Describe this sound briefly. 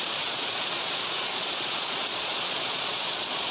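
Hail mixed with heavy rain falling on pavement: a dense, even hiss that holds steady throughout.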